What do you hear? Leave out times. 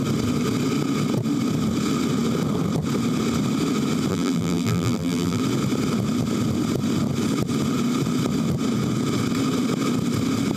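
A few knocks of a handlebar-mounted camera being handled.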